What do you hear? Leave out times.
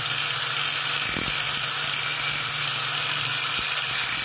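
Electric angle grinder running steadily, its spinning disc worked against the spokes and rim of a spoked motorcycle wheel, grinding metal.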